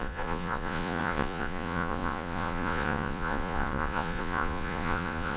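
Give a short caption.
Mountain bike riding over sticky, wet mud on dirt singletrack: steady tyre and rolling noise with frequent sharp clicks and rattles from the bike over bumps.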